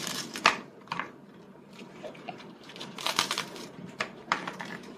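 Kitchen scissors cutting through a piece of baguette: a few short crunchy snips through the crust, with sharp clicks as the blades close.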